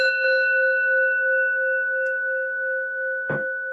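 A metal singing bowl struck once with a mallet, ringing on with a steady low tone and several higher overtones that fade slowly. A brief knock about three and a half seconds in.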